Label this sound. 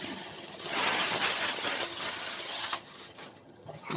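tissue paper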